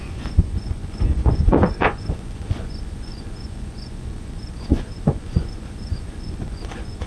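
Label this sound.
nail gun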